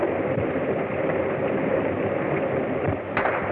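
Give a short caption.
Gunshots in a shootout.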